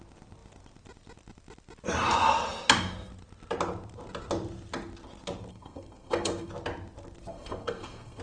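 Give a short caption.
Irregular metal clicks and knocks of a hand tool working the union nuts on a boiler's new circulation pump as they are tightened.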